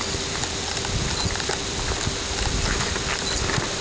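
Footsteps on a dirt forest trail: irregular crunches and knocks of shoes on soil, twigs and litter, over a steady hiss.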